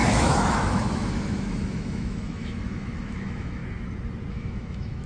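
A car passing on the road beside the camera: its tyre and engine noise swells to a peak about half a second in and fades away, over a steady low rumble.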